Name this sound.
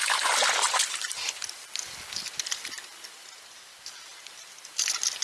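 fish splash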